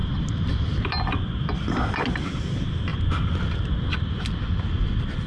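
Small metal clicks and taps as a bolt and spacer are handled and worked into place behind a motorcycle crash bar: a few scattered, sharp clicks over a faint steady background.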